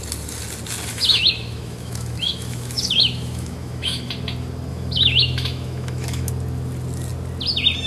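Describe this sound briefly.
Red-eyed vireo singing.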